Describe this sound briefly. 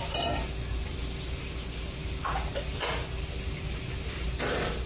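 Dishes and cups clinking and knocking, about four sharp knocks spread through, over a steady hum and a faint sizzle from pots cooking on the stove.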